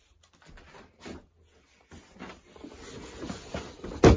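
Rustling and handling noise of a hand-held camera being carried and moved, with a loud knock about four seconds in as it is handled and set in place.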